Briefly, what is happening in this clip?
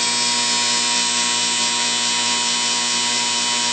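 Electric football game board buzzing steadily: its vibrating metal field running, driving a tweaked player base down the field in a run test.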